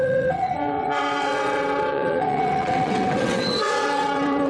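Passing diesel locomotive sounding its multi-tone horn in several long chords from about half a second in, over the rumble of the train, while a two-tone warning alarm keeps alternating between a low and a high tone about once a second. Near the end the horn stops and clatter from the passing train takes over.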